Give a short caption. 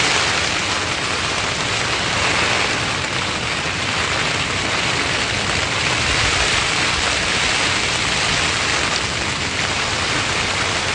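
Steady rain falling, an even hiss with a single faint tick late on.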